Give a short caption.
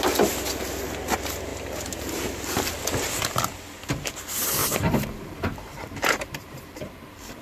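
Scattered knocks and clunks from someone handling a car with its engine off.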